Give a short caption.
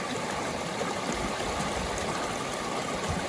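Fast, shallow mountain stream rushing and splashing over rocks, a steady, even wash of water noise.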